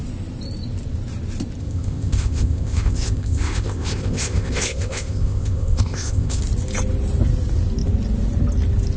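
Close-up chewing and mouth clicks from eating a soft taco, with crinkles of its paper wrapper, over a steady low rumble of a car's cabin.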